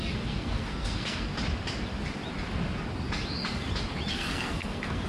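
Outdoor ambience: scattered short bird chirps over a steady low rumble.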